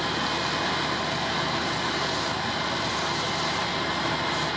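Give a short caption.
Steady drone of idling fire apparatus engines.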